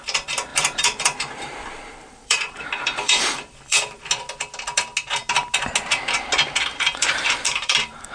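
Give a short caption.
Spanner tightening the bolts that hold an exercise bike's mast to its steel frame.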